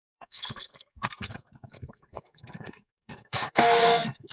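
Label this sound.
cordless drill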